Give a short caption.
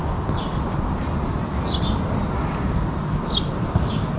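Small birds chirping in the background.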